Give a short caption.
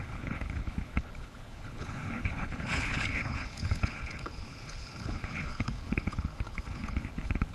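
Wind buffeting the microphone and choppy sea washing against a plastic fishing kayak.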